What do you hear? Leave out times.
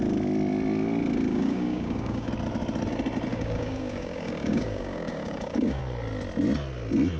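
KTM dirt bike engine revving in repeated bursts as the throttle opens and closes, its pitch rising and falling, with quieter, steadier running in between.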